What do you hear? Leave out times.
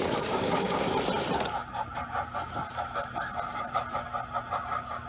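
Mould King Hogwarts Express model locomotive running on plastic toy track: a small electric motor whirring.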